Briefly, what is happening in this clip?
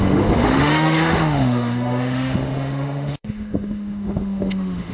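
Rally-raid cars at speed on gravel stages, one after another: engines revving up and down through the gears over the rattle of loose gravel.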